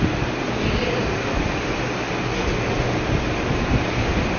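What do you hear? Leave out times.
Steady fan and room noise from ceiling and exhaust fans running.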